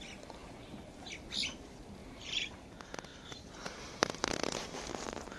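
A few faint, short bird chirps over quiet outdoor background, followed in the second half by a run of light clicks and scuffs.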